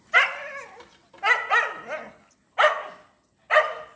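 Small dog barking, about five sharp barks in uneven bursts, two of them in a quick pair.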